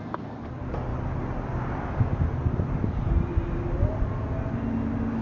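Power soft top of a 2002 Chrysler Sebring convertible raising: a click, then from about half a second in its motor runs steadily as the top unfolds and lifts, with the car's engine idling underneath.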